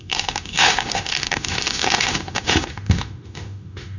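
A trading-card booster pack wrapper crinkling and tearing as it is opened by hand: a run of crackling that stops about three seconds in, ending with a sharp click.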